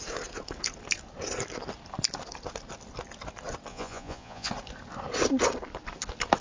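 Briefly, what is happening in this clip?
Close-miked eating sounds of a person chewing a spicy self-heating hot pot.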